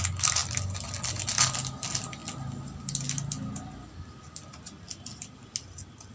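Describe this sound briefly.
A thin plastic packet crinkling and being torn open by hand, in irregular bursts with short quieter pauses, the small brass wick stands inside rattling.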